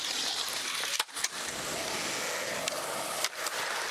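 Skateboard wheels rolling over concrete: a steady rolling rush, broken briefly a couple of times by short clicks and gaps.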